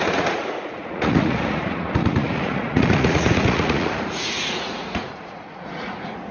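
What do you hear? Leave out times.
Many machine guns firing at once in continuous automatic bursts, a dense rattle of overlapping gunfire.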